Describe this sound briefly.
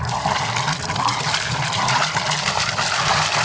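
Water gushing steadily from an outlet in a sailboat's hull and splashing into the sea, with the boat's inboard engine running underneath just after start-up. The flow is the engine's cooling water coming out with the exhaust.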